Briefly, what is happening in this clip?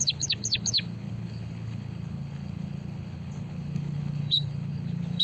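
White-headed munia singing canary-style rolling trills.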